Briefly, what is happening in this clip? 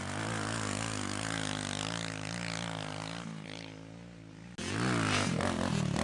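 Kawasaki KLX110 pit bike's small single-cylinder four-stroke engine running on the track, its pitch rising and falling as the rider works the throttle through turns.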